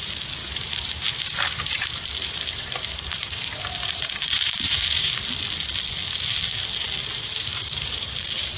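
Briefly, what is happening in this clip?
Chopped vegetables sizzling on a hot metal sheet over wood embers: a steady high hiss with occasional crackles and pops.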